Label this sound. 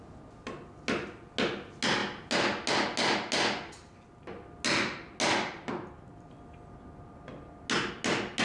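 hammer and chisel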